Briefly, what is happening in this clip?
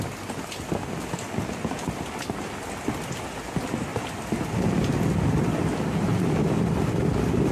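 Heavy monsoon rain pouring down on banana, papaya and other garden foliage, a steady hiss of drops on leaves.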